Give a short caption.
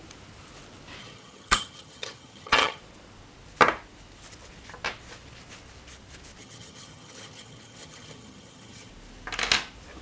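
Small metal parts of a disassembled Hi-Capa 3.8 airsoft pistol clinking and tapping against each other and the wooden tabletop as they are handled and wiped with a tissue.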